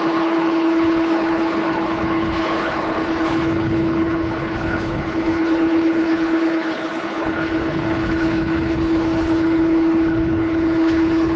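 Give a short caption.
Boeing 777-200ER jet engines at taxi power.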